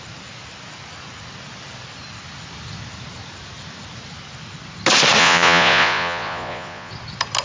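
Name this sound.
rifle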